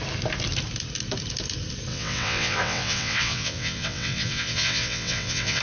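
Oil sizzling in a small wok as pieces of dried fish fry, with many scattered sharp crackles of spitting oil.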